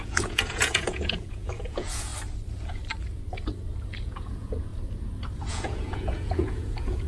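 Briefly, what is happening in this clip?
Wind rumbling on the microphone.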